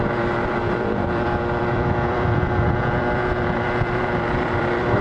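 Yamaha RX-King 135cc two-stroke single-cylinder motorcycle engine running at a steady cruising speed while being ridden. The engine note shifts slightly near the end.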